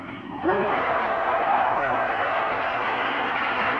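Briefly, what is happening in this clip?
Crowd noise from a packed grandstand at a tennis match.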